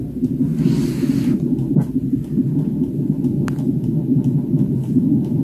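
Sonicaid FM800 Encore fetal monitor's loudspeaker playing the baby's Doppler heartbeat as a steady low pulsing whoosh. A sharp click comes about two seconds in, and a fainter one about three and a half seconds in.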